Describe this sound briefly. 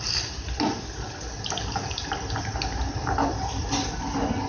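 Water dripping and splashing faintly as blanched spinach leaves are lifted out of a steel pot of hot water. There are a few separate drips and small splashes.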